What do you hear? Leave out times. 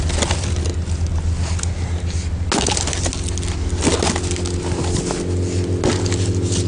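Fiskars short-handled splitting axe chopping and splitting cedar rounds.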